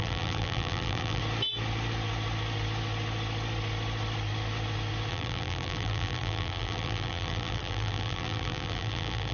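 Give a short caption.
2015 Honda CBR650F's inline-four engine through its stock exhaust, idling steadily.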